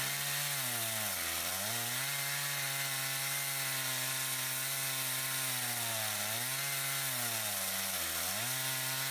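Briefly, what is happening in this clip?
Stihl MS880 two-stroke chainsaw on a chainsaw mill, ripping a slab lengthwise through a wide willow log. The engine runs at high revs, its pitch dipping and recovering again and again, with a few steadier stretches.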